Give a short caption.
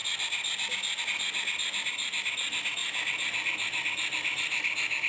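Roco H0-scale model steam locomotive's sound decoder playing continuous steam chuffing through its small onboard speaker as the model runs, a thin high-pitched rushing sound.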